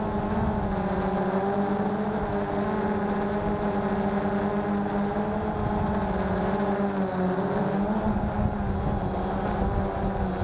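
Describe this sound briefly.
Cheerson CX-20 quadcopter's brushless motors and propellers buzzing steadily, heard from its onboard camera.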